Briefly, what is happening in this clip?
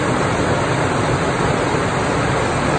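Muddy rain runoff pouring down a small rocky waterfall into a pool: a steady, even rush of water from seasonal floodwater after rain.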